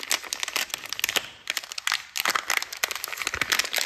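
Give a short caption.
A soap bar's glossy printed wrapper crinkling densely as hands peel it open and pull it off the bar.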